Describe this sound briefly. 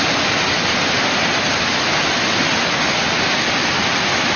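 Fast muddy floodwater rushing in a steady, unbroken wash of noise, with no let-up.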